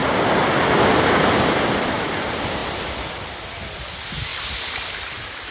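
Ocean surf breaking on a sandy beach: the wash of one wave swells to a peak about a second in, then slowly fades.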